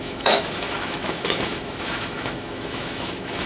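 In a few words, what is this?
sewing machine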